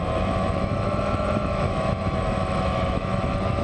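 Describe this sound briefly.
DJI Phantom quadcopter's motors and propellers buzzing steadily in flight, heard from the drone itself, the pitch wavering slightly as it manoeuvres.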